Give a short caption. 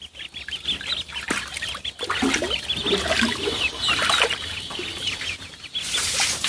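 A group of ducklings peeping continuously, many short, high, downward-sliding calls overlapping one another.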